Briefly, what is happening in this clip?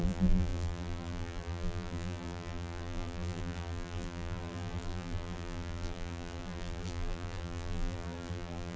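Steady rain falling, with scattered individual drops ticking.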